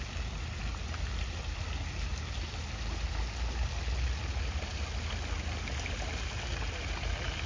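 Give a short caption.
Steady outdoor ambience: an even rushing hiss over a strong low rumble, with no distinct events.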